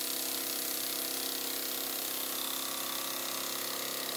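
Model Trojan vertical steam engine (Edgar T. Westbury design) running fast and steadily on live steam, an even mechanical hum with a constant hiss of steam.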